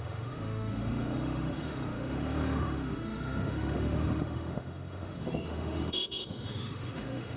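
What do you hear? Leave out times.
Yamaha MT-15's single-cylinder engine running under the rider.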